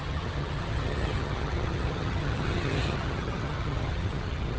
Tzu Wen Junior High School, Taoyuan Dist., Taoyuan City - Walking on the road
Traffic sound, Walking on the road